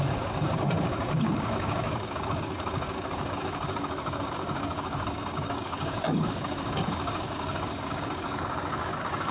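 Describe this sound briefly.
Swaraj tractor's diesel engine running steadily at low revs.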